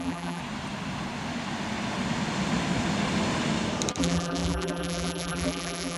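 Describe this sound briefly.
ER9M suburban electric train running, a steady rumble.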